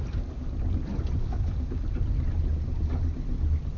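Steady low rumble of a fishing boat under way, with wind buffeting the microphone.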